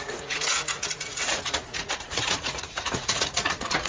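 Kick scooters clattering and rattling as they are pushed along over paving: a dense run of irregular small clicks and knocks.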